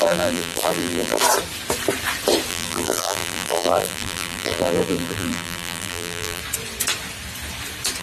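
A steel ladle scrapes and knocks against a metal kadai as sliced onions and tomatoes are stirred, frying in oil over a wood fire, with a steady sizzle underneath. The sharp clicks of the ladle come irregularly and grow sparser in the second half.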